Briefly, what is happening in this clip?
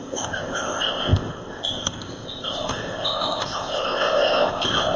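A basketball being dribbled and bouncing on a hardwood gym floor during live play, the knocks repeating irregularly, mixed with indistinct voices, all echoing in a large gymnasium.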